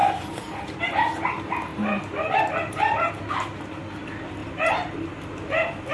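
A small pet animal gives a rapid series of short, high-pitched cries, a dozen or so in quick succession. After a pause, two more come near the end.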